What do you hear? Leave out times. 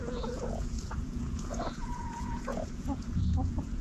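Chickens clucking and calling in short, scattered calls.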